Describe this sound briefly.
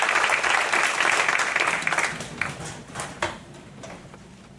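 Audience applauding.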